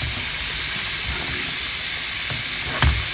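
Baking-soda fizzing of an effervescent seashell toy capsule dissolving in a pot of water: a steady hiss with a few faint small pops, one a little clearer near the end.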